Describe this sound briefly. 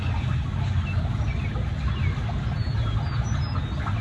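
Birds chirping, with short high calls scattered throughout, over a steady low rumble.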